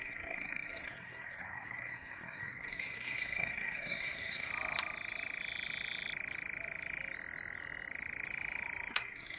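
A steady, high-pitched chorus of frogs calling without a break, with a few higher bird-like calls over it. There are two sharp clicks, one about halfway through and one near the end.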